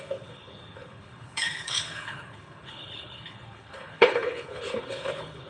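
A hand scooping chopped onions off a wooden cutting board, with light scrapes and rustles and a few knocks and clinks of dishware; the loudest knock comes about three and a half seconds in.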